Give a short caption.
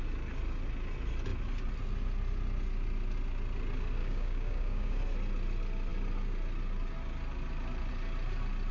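New Holland tractor's diesel engine running steadily under load, its pitch rising and falling as the revs change while the bales are loaded.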